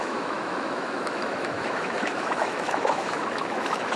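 Steady rush of flowing river water, with a few faint brief sounds about three seconds in.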